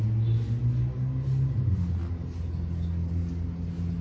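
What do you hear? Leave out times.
A motor engine running steadily with a low hum.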